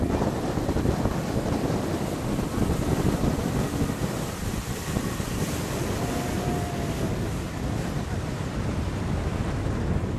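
Open speedboat under way on a river: heavy wind buffeting the microphone over the steady rush of water and the boat's motor.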